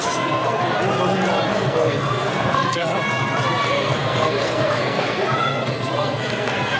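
Several voices shouting and talking over one another at ringside during a kickboxing bout, a steady mix of calls with no single voice standing out.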